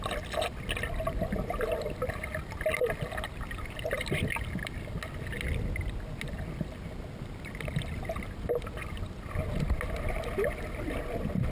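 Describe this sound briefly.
Underwater sound on a free diver's camera: a faint, muffled water wash with a steady low hum, broken by scattered sharp clicks and knocks.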